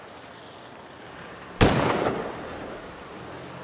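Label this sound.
gunshot, siren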